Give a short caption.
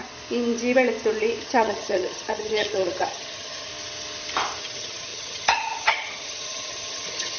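Sliced onions frying in hot oil in an aluminium pressure cooker, stirred with a wooden spatula.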